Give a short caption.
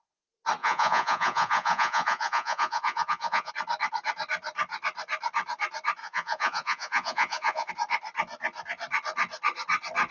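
120-grit sandpaper taped along a metal ruler's edge, rubbed rapidly back and forth in a band groove cut into a G10 slingshot frame to widen it.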